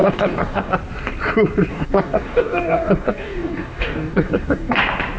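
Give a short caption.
Indistinct voices of paintball players talking and calling out, mixed with scattered sharp clicks and knocks.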